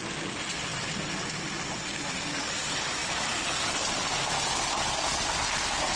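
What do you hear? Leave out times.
Car on the move, heard from inside the cabin: a steady low engine and road drone.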